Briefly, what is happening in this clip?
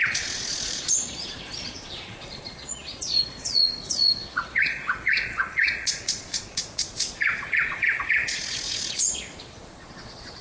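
Nightingale singing in varied phrases separated by short pauses: fast runs of dry clicks, rows of loud repeated notes, and high down-slurred whistles.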